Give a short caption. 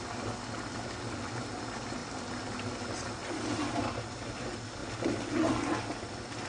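Minced chicken cooking on a high gas flame in a non-stick pan, its juices bubbling and sizzling steadily.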